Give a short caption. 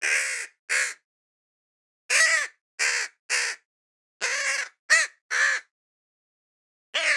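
Crow cawing: short calls come in series of two to five.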